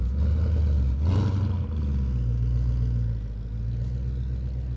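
Ford Mustang Shelby GT500's supercharged V8 exhaust as the car pulls away at low speed. It swells louder over the first two seconds, peaking about one and a half seconds in, then runs steadily as the car moves off.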